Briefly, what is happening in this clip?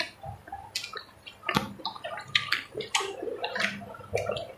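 Close-miked chewing and wet mouth sounds of people eating burgers: irregular smacks and clicks of lips and food.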